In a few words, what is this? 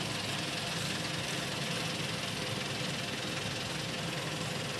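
boat engine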